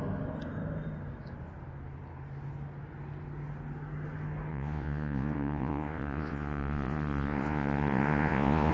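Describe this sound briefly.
Cars driving past on a city street, their engines and tyres swelling and fading as they pass.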